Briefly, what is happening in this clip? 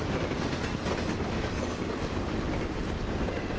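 Approaching diesel freight locomotives sound their horn in three blasts, the first the longest, over a steady low engine drone.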